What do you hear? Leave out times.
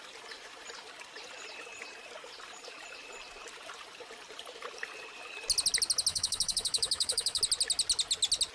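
Recorded songbird calls.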